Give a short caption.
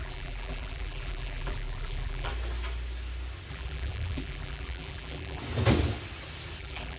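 Dishes and utensils clinking as they are set into dishwasher racks.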